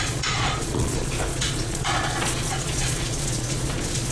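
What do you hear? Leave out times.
Shiitake mushroom caps searing in a hot skillet with a steady sizzle, broken by frequent sharp taps and clicks as they are picked up and turned over one by one.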